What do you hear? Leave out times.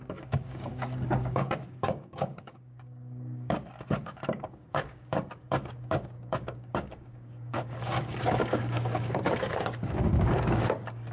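A metal scraper chipping dry-ice-frozen sound deadening off a car's sheet-metal floor pan.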